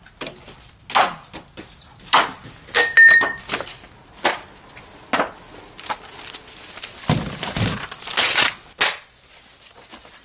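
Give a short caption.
Vinyl records being smashed and snapped one after another: a string of sharp cracks and knocks at irregular intervals.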